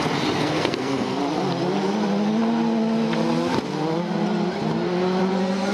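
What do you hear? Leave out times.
Several touring autocross cars racing on a dirt track. Their engines rev up through the gears, the pitch climbing and dropping back at each shift over and over, with overlapping engines and loose-surface tyre noise.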